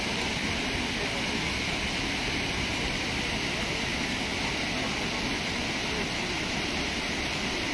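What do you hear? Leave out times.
River water pouring over the crest of a concrete anicut (low weir) and churning down its face: a steady, continuous rush of water.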